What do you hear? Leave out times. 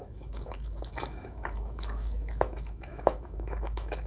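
Close-miked chewing of a person eating rice and meat by hand: continuous mouth sounds with many short wet clicks.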